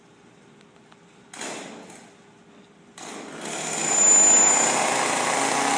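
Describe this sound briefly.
Small two-stroke chainsaw being pull-started: two short bursts.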